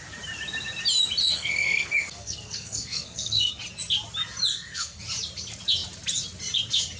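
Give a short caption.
Black-and-crimson oriole (kepodang dada merah) calling: a busy, almost unbroken run of short harsh squawks and chirps, with a few short whistled notes mixed in.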